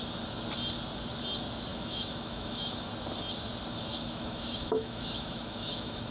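Insects chirping in a steady pulsing rhythm, about two pulses a second. A sharp click comes about five seconds in and a fainter one near the end.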